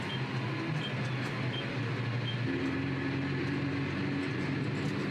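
John Deere 6R tractor engine running under way on the road, heard from inside the cab, its note changing about halfway through. Four short high beeps sound in the first half.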